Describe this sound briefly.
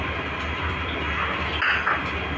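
A few light clinks of metal kitchenware against a kadhai or utensil.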